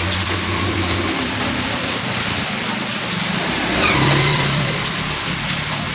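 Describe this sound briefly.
Scattered small metal clicks and taps as bolts are set by hand into a motorcycle engine's crankcase, over a steady hiss and a low hum.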